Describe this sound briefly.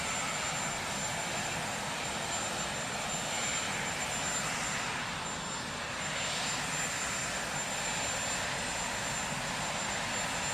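Marine One, a Sikorsky VH-3D Sea King helicopter, with its turbine engines running on the ground: a steady rushing noise under a constant high-pitched whine.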